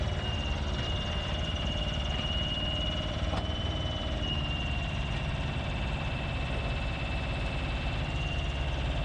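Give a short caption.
A Smalley mini digger's engine running steadily while it digs, with a steady high whine that wavers slightly in pitch over it.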